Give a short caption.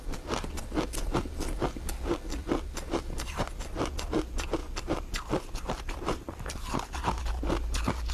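A person biting and chewing ice chunks coated in frozen matcha powder.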